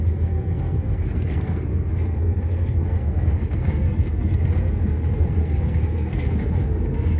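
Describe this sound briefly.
A truck's engine and its tyres on a gravel road, heard from inside the cab while driving: a steady, even low drone with rumbling road noise over it.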